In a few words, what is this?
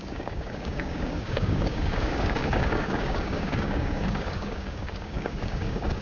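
mountain bike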